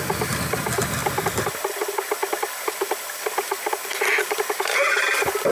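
RC model crab boat running, with a rapid, even ticking over a low hum. The hum drops away about one and a half seconds in and comes back about five and a half seconds in, and a couple of short hissy bursts and clicks fall in between.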